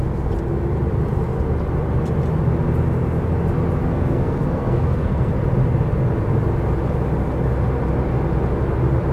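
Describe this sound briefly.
Car driving at a steady speed, heard from inside the cabin: a constant low engine and road rumble.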